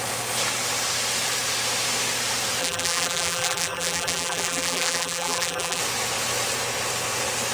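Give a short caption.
Rib eye steaks with a balsamic glaze sizzling steadily in a hot frying pan, over a constant low hum.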